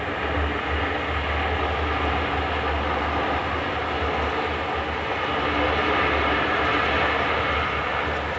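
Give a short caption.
The four Allison T56 turboprop engines and propellers of a P-3C Orion patrol aircraft running on the ground, a steady droning hum that swells slightly in loudness a couple of times.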